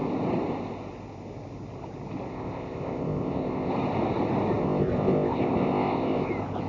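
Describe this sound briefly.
Small surf breaking and washing up the sand at the water's edge, a steady hiss that swells and eases a few times.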